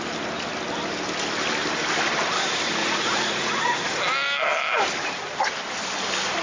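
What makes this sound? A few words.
sea lion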